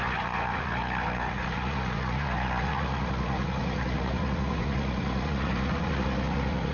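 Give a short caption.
Cessna T206H Turbo Stationair amphibian's turbocharged six-cylinder engine and propeller running on the ground: a steady hum made of several even tones.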